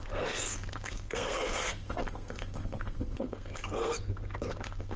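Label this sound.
chewing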